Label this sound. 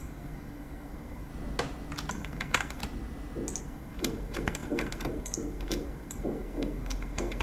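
computer keyboard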